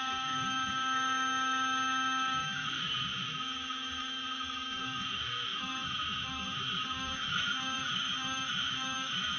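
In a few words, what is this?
CNC mill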